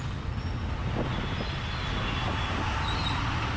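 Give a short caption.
Busy road traffic crossing the tracks: motorcycle and truck engines running in a steady rumble, with vehicle horns tooting on and off throughout.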